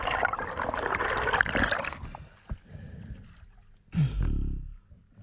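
Water rushing and bubbling past an underwater camera as a spearfisher swims up from a dive, cutting off suddenly about two seconds in as the camera nears the surface. After quieter lapping, a loud low blow of breath about four seconds in as the diver surfaces.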